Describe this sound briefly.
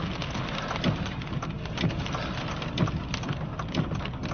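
Heavy rain in a severe thunderstorm, with a dense haze of rain and many sharp drop hits.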